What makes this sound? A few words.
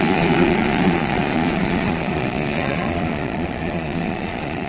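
electric train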